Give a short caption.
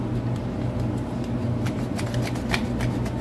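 Fresh ginger grated on a small handheld plastic grater with a metal grating plate.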